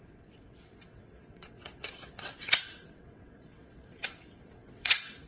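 Mechanical clicks and clacks from handling a Glock 17 Gen 4 gas blowback airsoft pistol, its slide and parts moving: a quick cluster about two seconds in, then three more single sharp clicks near the end.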